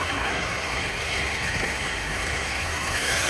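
Traxxas TRX-4 Sport RC crawler on tracks, its electric motor and geartrain whining steadily as it churns through shallow muddy water. The whine climbs in pitch about three seconds in as the throttle opens.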